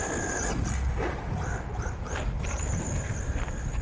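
Electric RC short-course truck driving off over loose gravel: a high motor whine with a spray of gravel noise in the first second, then the thin whine again, steady, from under three seconds in, over a low rumble.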